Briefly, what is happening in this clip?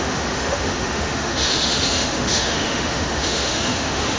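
Outdoor ambience among trees and undergrowth.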